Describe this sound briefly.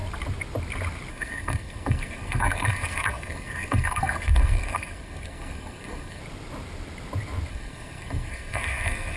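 Kayak paddle strokes dipping and splashing in the water, with water lapping and dripping against the hull, in irregular clusters of small splashes.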